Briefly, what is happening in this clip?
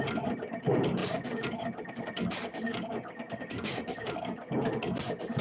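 Automatic wire cutting and stripping machine running: its feed motors whirring and its blade block clicking shut over and over in a fast, uneven run of sharp clicks as it chops and strips short lengths of wire.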